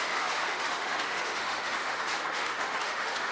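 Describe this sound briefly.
An audience applauding: many people clapping together, starting abruptly and holding steady.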